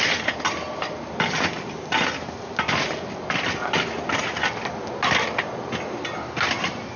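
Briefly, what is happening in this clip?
A metal rake scraping and dragging charcoal briquettes across the metal charcoal tray of a La Caja China roasting box, the briquettes clattering and clinking in irregular strokes.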